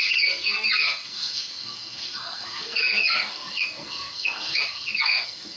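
Whiteboard marker squeaking against the board in short, irregular strokes as words are written, with a pause of a second or two about midway.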